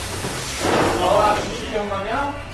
Poznan, Gorczyn district, tire shop - tire replacement
at a tire shop, tires being replaced on several cars, sound of machines, air pumps, hydraulic ramp. mechanics making appointments with customers, chatting.